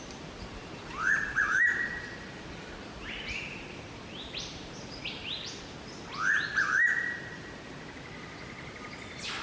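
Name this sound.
pitta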